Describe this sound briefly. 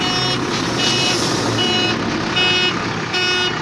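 JCB 3DX backhoe loader's diesel engine running while its warning beeper sounds in steady, even pulses.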